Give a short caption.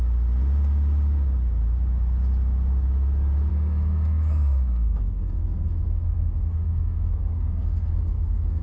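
Car engine running while driving, a steady low drone for most of the time.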